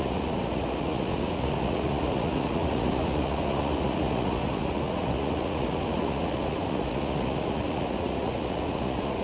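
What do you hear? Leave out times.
Steady roar of ocean surf breaking along the beach, an even low rumble with no single wave standing out.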